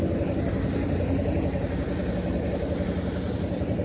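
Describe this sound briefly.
Wind buffeting the phone's microphone outdoors, a steady, fluttering low rumble.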